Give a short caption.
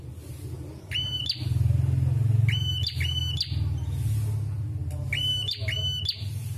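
Red-headed prenjak (a tailorbird) calling.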